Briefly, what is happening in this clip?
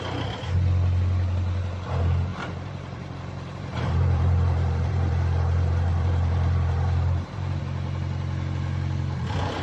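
XY-3 hydraulic drilling rig running with a steady low engine hum as its levers are worked.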